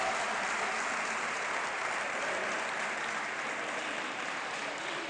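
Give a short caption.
Audience applauding, a dense crackle of clapping that slowly fades away.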